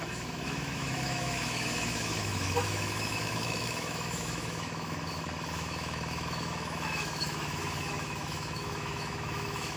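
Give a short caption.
Vehicle engines running steadily at low revs.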